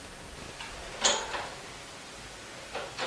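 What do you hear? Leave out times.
A few sharp, isolated clicks against faint room tone.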